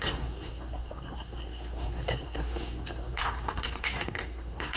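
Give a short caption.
Scattered clinks and knocks of a cooking utensil against cookware, in small irregular clusters.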